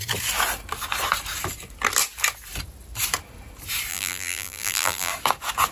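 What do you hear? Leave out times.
Hand-held corner rounder punch (X-Cut) snapping shut as it clips paper corners: about half a dozen sharp clicks at irregular intervals, with soft paper rustling between them.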